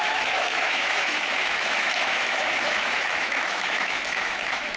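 Large audience applauding, a dense patter of many hands clapping that slowly dies away near the end.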